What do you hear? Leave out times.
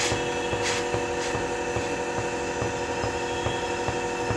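A jowar roti is pressed down with a folded cloth on a hot tawa, giving faint scattered ticks and a few soft thumps.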